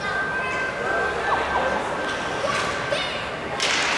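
Ice hockey rink ambience: a murmur of voices from spectators and players in a large arena, with a few sharp knocks of sticks on ice in the second half as the faceoff is taken. The noise swells just before the end as play starts.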